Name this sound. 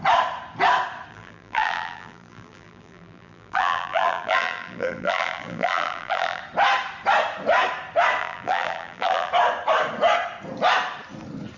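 dog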